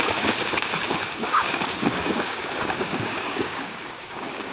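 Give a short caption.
Splashing of children and a wading adult running through shallow sea water, over the wash of small waves on the shore.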